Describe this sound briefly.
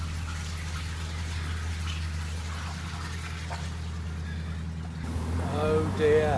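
Narrowboat's diesel engine running steadily while cruising, a low even hum.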